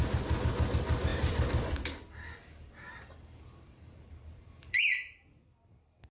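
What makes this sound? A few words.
motorcycle engine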